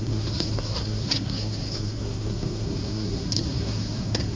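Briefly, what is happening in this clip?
A steady low hum with scattered light clicks and taps throughout.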